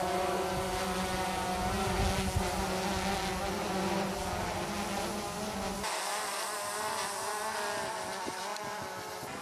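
Quadcopter drone's propellers buzzing in flight, a steady whine of several pitches that waver slightly as the rotors change speed. A low rumble under it stops suddenly about five and a half seconds in.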